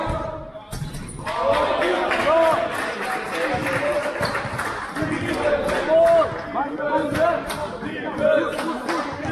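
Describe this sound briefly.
Basketball bouncing on a sports-hall floor during play, with players' and spectators' shouts echoing in the hall.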